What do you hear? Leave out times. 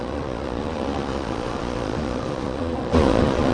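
Truck engine running and road noise, heard from inside the cab while driving.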